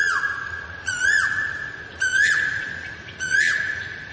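Asian koel calling: four loud whistled notes, each rising and then dropping, about one a second.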